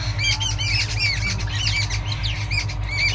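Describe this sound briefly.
Birds calling with many short, repeated chirps, each note rising and falling, over a steady low rumble.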